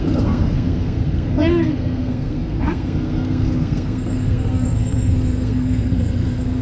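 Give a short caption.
Interior of a Volvo B290R city bus on the move: a steady engine drone and road rumble.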